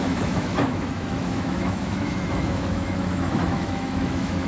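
Large Caterpillar 365C hydraulic excavator with its diesel engine running steadily at a dig site, a continuous heavy-machinery drone. There is a brief knock about a second in.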